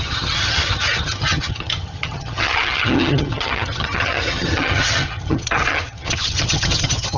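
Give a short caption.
Handling noise on a tabletop: a sheet of wax paper rustling and crinkling as it is moved and laid flat, mixed with light clinks and taps of small items being shifted.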